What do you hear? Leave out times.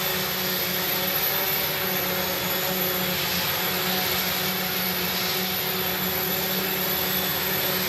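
Claas Jaguar 960 self-propelled forage harvester running at working load as it chops hay, a steady engine-and-machinery sound with several held whining tones over a hiss.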